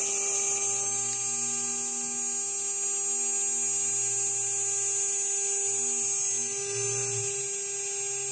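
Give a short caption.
CNC router spindle running at about 12,000 RPM while a 3 mm carbide end mill cuts half-inch polycarbonate.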